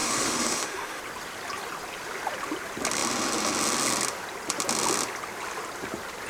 the trail of river Savasa. the place to walk with family in quarantine time